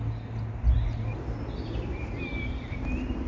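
Outdoor farm ambience: faint bird calls over a low steady rumble.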